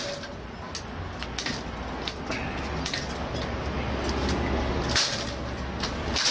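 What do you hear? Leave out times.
Steel pry bar levering at the lock of an Xpanda steel security gate: irregular metallic clicks, knocks and creaks as the bar strains the gate's lock and frame, over a steady low rumble.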